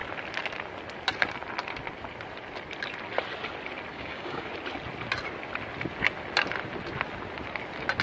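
A metal spoon stirring a pan of snails and vegetables simmering in coconut milk, with scattered clinks and scrapes against the metal pan over a steady hiss.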